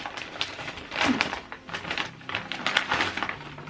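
Iridescent gift wrap being torn open and crinkled by hand, with the crackle of bubble wrap underneath: an irregular run of rustles and crackles, loudest a little over a second in and again about three seconds in.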